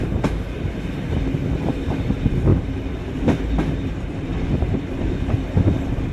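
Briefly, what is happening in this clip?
EN57 electric multiple unit running at speed: a steady rumble with a faint low hum, and wheels clacking over rail joints at irregular intervals.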